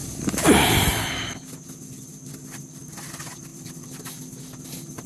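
A brief loud sound with a falling pitch about half a second in, then faint dry rustling and small ticks from a hand stirring through a wooden tray of mealworms and their frass.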